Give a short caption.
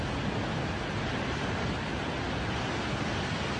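Shinkansen bullet train passing through at full speed.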